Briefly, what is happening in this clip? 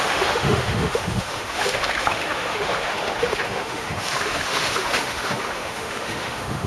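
Wind buffeting the microphone while the homemade kayak sail, coloured fabric with a clear plastic window, rustles and flaps in the breeze, over the splash of water.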